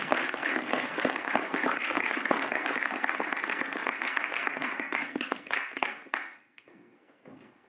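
Audience applauding: many people clapping briskly, which thins out and stops about six seconds in.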